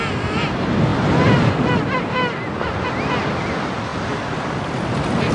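Surf breaking on a shore, with a string of short, repeated king penguin calls over it that stop about halfway through.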